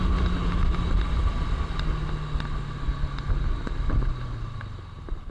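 Motorcycle engine running under wind noise on the bike-mounted microphone, its pitch falling slowly as it winds down, then quieter near the end.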